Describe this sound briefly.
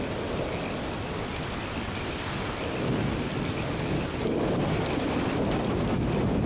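Steady rain with thunder rolling in three long low rumbles.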